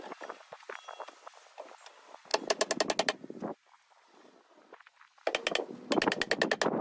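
A hammer drives nails into the pine boards of a wooden box lid in rapid runs of sharp blows, about ten a second. The first run comes about two and a half seconds in, and two more follow close together near the end.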